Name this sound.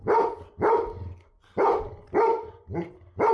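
dog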